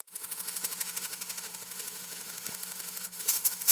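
HP inkjet printer printing a page: a steady mechanical whirr with fast, even ticking from the moving print head, louder near the end.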